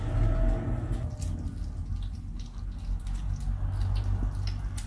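British Shorthair kittens eating raw minced meat from a steel bowl: irregular wet smacking and small clicks of chewing and licking.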